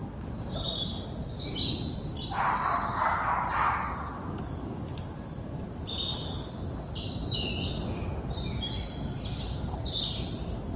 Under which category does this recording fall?
Soundscapes > Nature